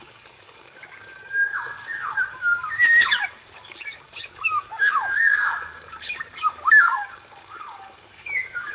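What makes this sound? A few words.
oriole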